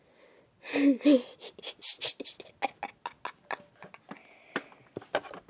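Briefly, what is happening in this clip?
CD-R discs and their plastic being handled: a quick, irregular run of sharp clicks and clatters.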